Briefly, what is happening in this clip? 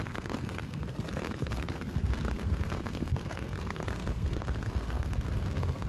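Steady rain falling close by, a dense patter of individual drops striking a surface, with a few low rumbling swells along the way.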